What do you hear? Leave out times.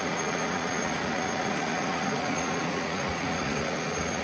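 Kearney & Trecker vertical milling machine running.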